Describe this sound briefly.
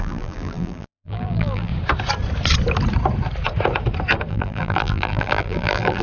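Choppy water slapping and splashing against a kayak's hull in quick irregular clicks, over a steady low rumble of wind on the microphone.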